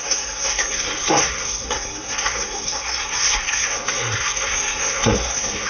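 Kitchen faucet running into a metal mixing bowl as it is rinsed out in the sink, with the water splashing steadily. The bowl knocks against the sink twice, about one and a half seconds in and near the end.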